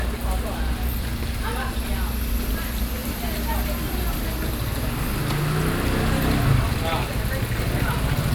Walking in a small alley
Binaural recordings, Sony PCM D50